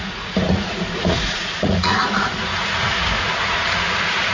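A steel spatula knocks and scrapes against a metal wok several times, with one ringing clang about two seconds in. Then the coconut-milk rendang gravy sizzles steadily in the pan.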